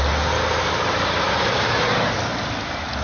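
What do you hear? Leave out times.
Heavy diesel engine of a Peterbilt dump truck approaching, passing close by and pulling away.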